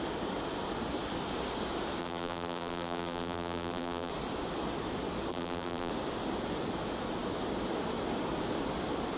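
Surf washing up on a sandy beach, a steady, even rush of water.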